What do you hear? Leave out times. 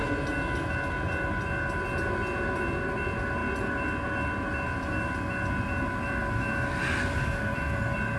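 Railroad crossing bells ringing steadily over the rumble of a passing freight train.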